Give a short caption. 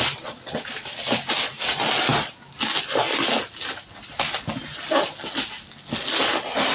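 Clear plastic wrap crinkling and cardboard scraping as a parcel box is unwrapped by hand, in irregular bursts with a few sharper rips.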